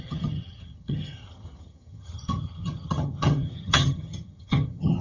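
Irregular clicks, taps and scraping of a Delta shower valve's bonnet nut and sleeve being turned by hand onto the cartridge. They come in two bunches, with a short lull one to two seconds in.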